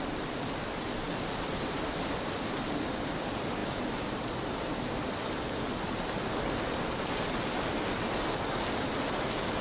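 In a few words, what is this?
wind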